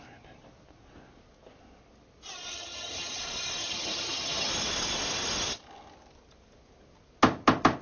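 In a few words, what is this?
aerosol spray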